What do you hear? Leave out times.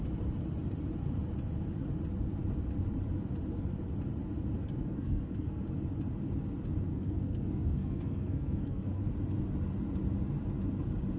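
Car cabin noise while driving: a steady low rumble of engine and tyres on the road. Over it.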